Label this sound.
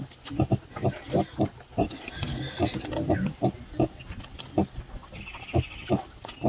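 pig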